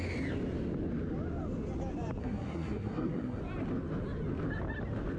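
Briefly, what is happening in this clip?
Riders screaming and yelling over a steady rush of wind and track noise as the SheiKra dive coaster's train plunges and runs its course.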